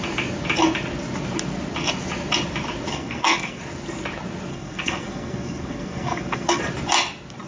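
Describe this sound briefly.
Small metallic clicks, taps and rattles of coaxial cable connectors being handled and screwed onto the threaded connectors of a dish antenna feed.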